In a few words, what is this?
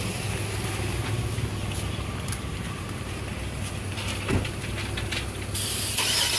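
spray paint can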